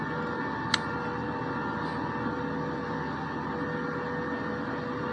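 Steady mechanical hum with faint steady tones, and a single sharp click about half a second in.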